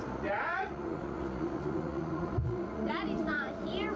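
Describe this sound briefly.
Haunted-house soundscape.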